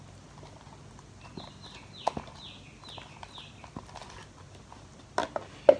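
Light clicks and knocks of a metal spoon in a plastic cup as glue and laundry detergent are mixed into slime, the loudest few close together near the end. Behind them, a bird gives a run of faint, quick chirps that fall in pitch, a few a second.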